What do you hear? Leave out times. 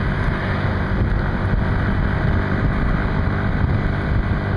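Motor scooter engine running steadily while riding along a road, with wind buffeting the microphone.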